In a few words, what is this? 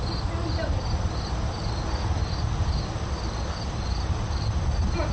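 cricket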